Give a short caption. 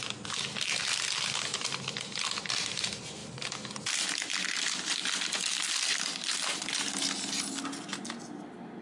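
A brown kraft-paper bag crinkling and rustling as it is handled and opened, in two long stretches.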